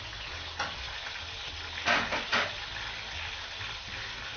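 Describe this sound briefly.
Yogurt-marinated minced meat sizzling as it fries in hot oil with browned onions in an aluminium pot, with a steady frying hiss.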